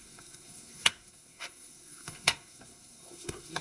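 Kitchen knife chopping a vegetable on a plastic cutting board: five irregular sharp knocks of the blade hitting the board, the loudest about a second in and about two and a half seconds in. The knife is described as not cutting well.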